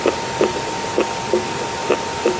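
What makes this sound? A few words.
ticking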